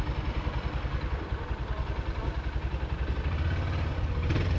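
Quad bike engine running while it is ridden, a steady rapid pulsing that grows a little louder near the end.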